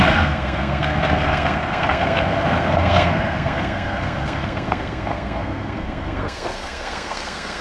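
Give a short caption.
Ineos Grenadier with front and rear cross-axle lockers engaged, crawling up a rutted dirt climb: its engine works steadily under load while the tyres grind over dirt and stones.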